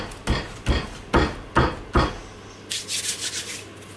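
Hand-sanding a small resin and burl wood blank on a sheet of sandpaper laid flat on a board. Even back-and-forth rasping strokes come about two a second, then a quicker run of short, higher scrapes near the end.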